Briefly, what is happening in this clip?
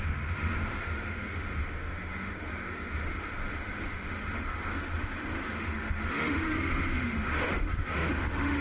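Stock Honda TRX450R quad's single-cylinder four-stroke engine running under way, its pitch climbing and dropping again and again as it is revved through the gears.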